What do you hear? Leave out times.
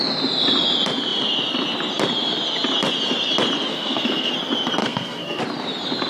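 Fireworks going off in a dense, continuous run of sharp bangs and crackles over a steady din.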